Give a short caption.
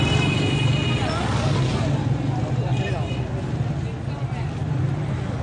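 Crowded market street: motorcycle engines running and passing close by, swelling and fading, over the chatter of many people.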